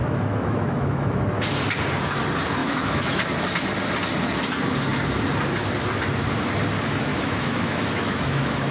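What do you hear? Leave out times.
Machinery of a PE film recycling washing line running.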